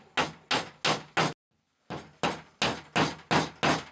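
Claw hammer tapping plastic wall anchors into drilled holes in a wall: evenly spaced taps about three a second, each run growing louder. The taps stop briefly about halfway, then start again on the next anchor.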